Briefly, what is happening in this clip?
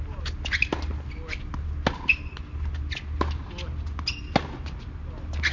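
Tennis rally on a hard court.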